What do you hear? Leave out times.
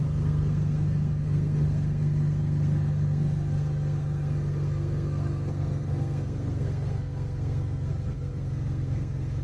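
Car engine under load climbing a steep hill, heard from inside the cabin.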